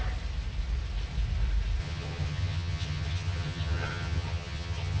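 Steady rainfall in a film soundtrack: an even hiss with faint scattered drips, over a continuous low rumble.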